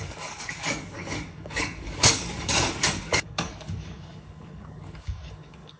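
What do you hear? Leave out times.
Spaghetti being stirred in a stainless steel pot of boiling water: a metal utensil clinks and scrapes against the pot.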